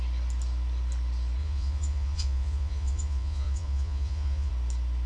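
Computer mouse clicking now and then, scattered single clicks, over a loud steady low electrical hum.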